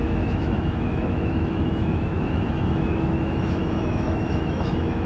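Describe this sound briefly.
Large ship's engines and machinery running with a steady drone. Two held tones ride over a low rumble, and a faint high chirp repeats through it.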